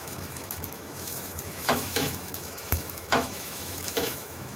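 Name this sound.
frying butter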